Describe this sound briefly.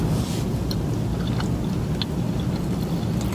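A mouthful of Chipotle burrito bowl being chewed: soft, scattered wet mouth clicks over a steady low hum inside the car's cabin.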